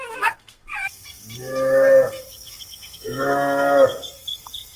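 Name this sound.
cattle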